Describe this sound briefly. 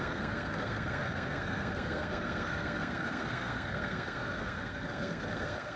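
Wind noise on the camera microphone over the running engine of a Kawasaki ER-6f, a parallel twin, while riding along.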